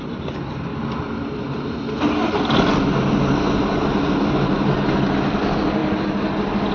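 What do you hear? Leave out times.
Bharat Benz truck's diesel engine idling steadily just after starting.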